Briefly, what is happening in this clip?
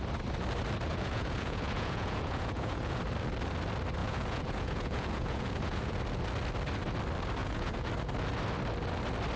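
Heavy wind rushing over a helmet-free action-camera microphone on a motorcycle at speed, with the Yamaha Tracer 900's inline-three engine note as a steady hum.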